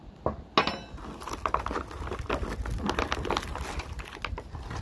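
The plastic of a Humanitarian Daily Ration bag ripping as it is cut open with a knife a little under a second in, then steady crinkling and rustling of the bag and the foil food pouches being pulled out of it.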